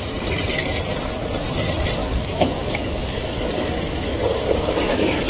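Harbour ambience by the water: a steady low rumble with a few faint clicks.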